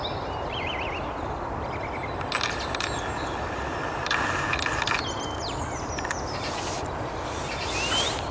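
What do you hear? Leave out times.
Early-morning birds calling and chirping over a steady low background rumble.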